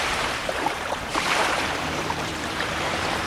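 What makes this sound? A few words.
lake waves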